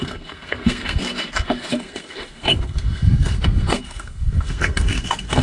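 Footsteps and scuffs on loose stones in a narrow stone-walled tunnel: irregular clicks and knocks of rock shifting underfoot, with a low rumble of handling noise from about two and a half seconds in.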